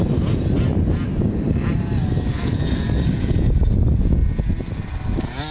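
KTM SX50 single-cylinder two-stroke minibike engine buzzing as the bike rides past on the dirt track. A heavy low rumble sits under it until about five seconds in, when the engine note comes through clearly and holds steady.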